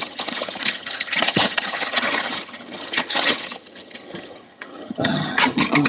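Plastic shrink-wrap being torn and crumpled off a Blu-ray case, a dense irregular crackling. It thins out after about four seconds, and there is a sharp click about five and a half seconds in.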